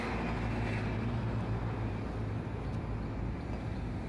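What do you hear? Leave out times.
Steady road traffic noise.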